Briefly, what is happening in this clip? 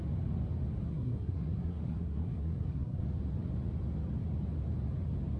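Steady low rumble of road and wind noise in the cab of a Mercedes eActros 300 electric truck driving at speed, with no engine note because it runs on battery-electric motors.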